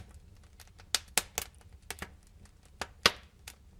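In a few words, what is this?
crackling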